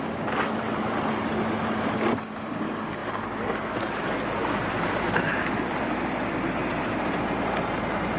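Motorboat engine running with wind on the microphone. About two seconds in, the steady engine hum drops out and an even rush with a deep rumble takes over.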